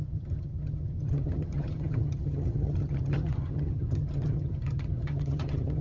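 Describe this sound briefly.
A car's steady low rumble.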